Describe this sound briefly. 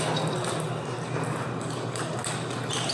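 Table tennis balls clicking off bats and tables at several practice tables, scattered irregular hits, each with a short high ping.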